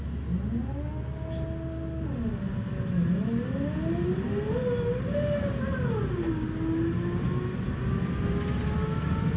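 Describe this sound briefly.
Heard from inside a moving vehicle: a steady rumble, with a motor whine that rises in pitch as it speeds up, drops and climbs again several times.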